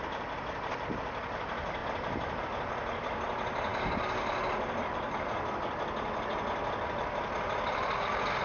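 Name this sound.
semi truck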